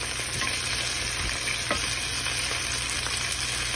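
Sliced red chilies, onion and ginger sizzling in hot oil in a frying pan, a steady hiss with a few faint clicks.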